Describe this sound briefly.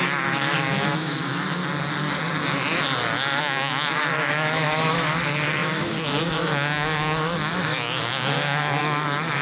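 Several two-stroke motocross bikes racing, their engines revving up and down through the gears as they pass, with several engine pitches rising and falling over one another.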